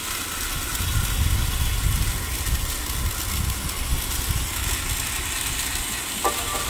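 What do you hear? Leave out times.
A homemade dishwashing machine running, with small DC motors spinning sponge scrubbers against steel plates and water running over them, making a steady hissing, rubbing wash noise with a low rumble beneath.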